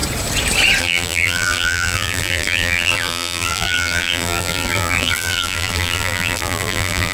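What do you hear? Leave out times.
Small birds chirping in short repeated bursts, with softer whistled notes that arch up and down between them; faint throughout.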